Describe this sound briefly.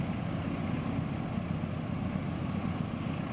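Diesel locomotive hauling a train of fuel tank wagons, its engine running steadily as it approaches and rolls past.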